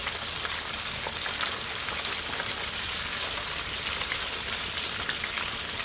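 Stuffed catfish fillets deep-frying in hot canola oil: a steady, even sizzle with many small crackles.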